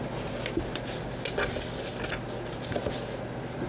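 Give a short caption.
Hands handling a paper envelope and card sleeve on a cardboard box.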